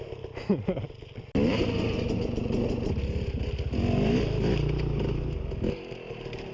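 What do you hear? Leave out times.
Two-stroke enduro dirt bike engine revved in repeated bursts, rising and falling, as the bike is pushed over a pile of logs, with clattering and scraping of the bike on the wood.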